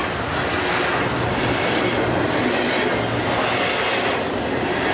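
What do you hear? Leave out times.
Double-stack container freight train passing close by: a steady, loud rush of wagons and wheels on the rails.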